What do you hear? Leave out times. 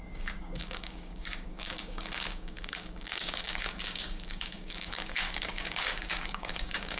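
Foil wrapper of a Magic: The Gathering booster pack crinkling and crackling in the hands as it is worked open, in many quick sharp crackles.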